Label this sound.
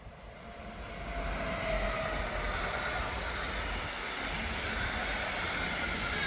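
freight train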